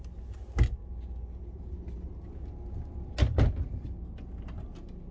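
Wooden bunk and door panels of a motorhome interior being handled: a single sharp knock about half a second in, then a louder clatter of a couple of knocks about three seconds in as a door is pushed open, over a steady low hum.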